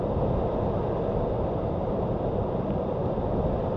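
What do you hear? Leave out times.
Waterfall: a steady, deep rush of falling water that does not change in level.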